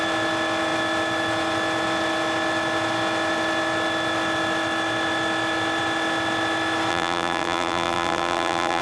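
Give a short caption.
G-well Ventus Aqua Pro cordless wet vacuum cleaner running with a steady motor whine made of several fixed tones, its brush roller spinning on the wet floor.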